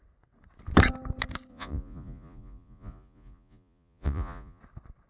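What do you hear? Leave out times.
Handling noise from an action camera being picked up, moved and set back down: close knocks, clicks and scrapes on the camera body.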